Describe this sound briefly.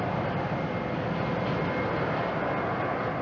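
Boeing 767-300ER's twin jet engines at takeoff thrust as the airliner rolls down the runway and lifts off: a steady, dense rush with a faint high whine over it.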